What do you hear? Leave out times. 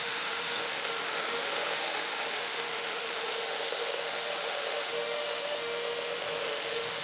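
Makita DJR187 18V brushless reciprocating saw running steadily at speed, its blade sawing through a thick timber beam, with a steady motor note under the rasp of the blade in the wood.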